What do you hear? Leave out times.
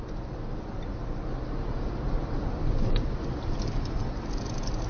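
Driving noise of a car heard from inside its cabin in a road tunnel.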